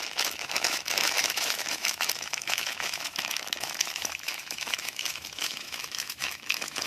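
Plastic bag of sugar crinkling as it is handled and tipped to pour sugar into a bowl, a continuous run of small crackles.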